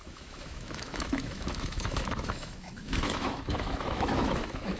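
Mountain bike riding fast down a loose dirt trail: tyres rolling over dirt and roots, with the bike clattering over bumps and wind buffeting the camera microphone as a low rumble. It grows louder from about a second in, busiest over the rough section near the end.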